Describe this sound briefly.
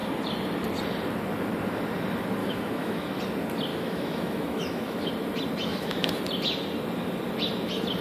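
Sparrows chirping, many short repeated chirps from several birds scattered throughout, over a steady background noise.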